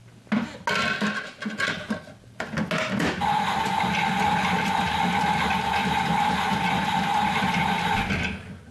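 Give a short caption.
Toy washing machine running with a steady whir. It cuts out and starts again several times.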